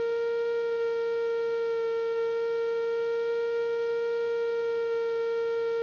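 Steady, unchanging electrical whine with overtones on the light aircraft's intercom audio feed. The plane's engine and propeller are not heard as such.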